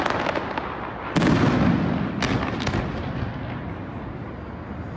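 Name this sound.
fireworks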